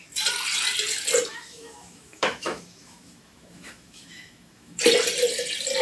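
Water poured from a plastic tumbler into a partly filled jug, twice: a splashing pour lasting about a second, starting about half a second in, and another starting about five seconds in. Between the pours come two light knocks close together.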